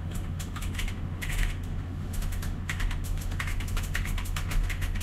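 Typing on a computer keyboard: runs of quick key clicks, busiest in the second half, over a steady low hum.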